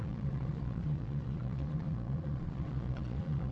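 Boat's outboard motor running with a steady, even hum as the boat moves along.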